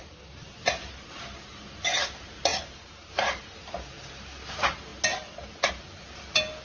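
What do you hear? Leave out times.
Metal spoon stirring and scraping chopped food in a heavy black pot, knocking against the pot again and again over a steady frying sizzle.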